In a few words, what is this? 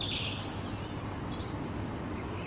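songbird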